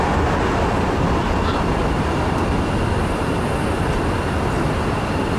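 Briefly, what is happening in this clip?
Road traffic going by.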